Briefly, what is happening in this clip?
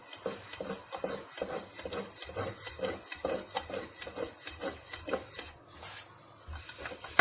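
Thin wooden rolling pin (oklava) rolling lavash dough on a floured glass tray.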